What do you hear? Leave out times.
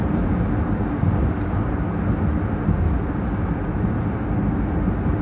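Steady road and engine noise of a car driving along at speed, heard from inside the cabin: a continuous low rumble with a faint steady hum.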